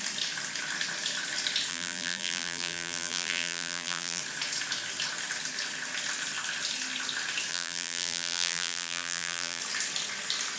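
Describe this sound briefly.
Water running steadily from a tap in a tiled bathroom, with a few short clicks and knocks over it.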